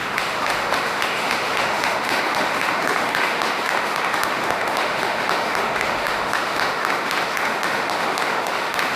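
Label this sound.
applause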